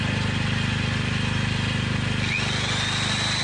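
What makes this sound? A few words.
hammer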